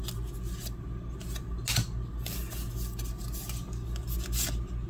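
Trading card stock being flipped through in the hands, card after card slid off the front of the stack: a run of light clicks and snaps, with one sharper snap about two seconds in, over a steady low hum.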